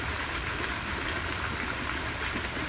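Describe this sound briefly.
Garden fountain jets splashing steadily into a pond: an even, continuous rush of falling water.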